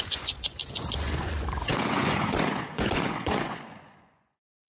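Footsteps swishing through tall dry grass, with a quick run of about seven short high chirps in the first second and five sharp loud cracks in the second half, before the sound fades out.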